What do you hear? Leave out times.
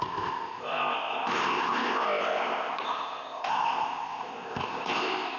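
Badminton rally: repeated sharp racket strikes on a shuttlecock at irregular intervals, ringing in a large echoing hall, with players' voices in between.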